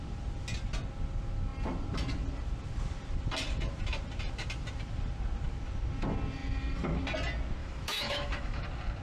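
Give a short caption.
Press brake running with a steady machine hum, while sheet-metal parts knock and clank against the tooling and bed as they are positioned and bent.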